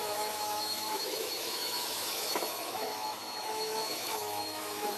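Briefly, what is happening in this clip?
Bissell PowerForce Helix upright vacuum cleaner running on a hard tile floor, a loud steady motor whine that wavers slightly in pitch as the vacuum is pushed back and forth.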